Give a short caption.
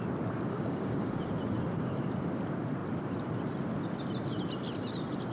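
Steady rushing roar at the Strokkur geyser, with no sudden burst.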